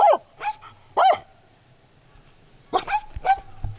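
A hunting dog gives short yelping barks whose pitch bends up and down: a few right at the start, a loud one about a second in, and a short run of weaker ones near three seconds in.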